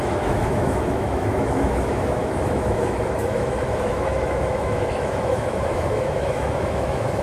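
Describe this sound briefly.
Singapore MRT East-West Line train running, heard from inside the carriage: a steady rumble with a steady hum.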